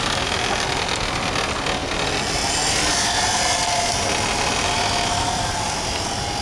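Invacare Pronto SureStep M51 power wheelchair driving on asphalt, its electric drive motors giving a faint wavering whine that shows most after a couple of seconds, over a steady noise.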